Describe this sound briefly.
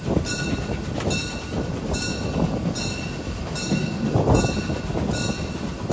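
Narrow-gauge steam train hauled by a Saxon VII K locomotive running, heard from an open-air wagon.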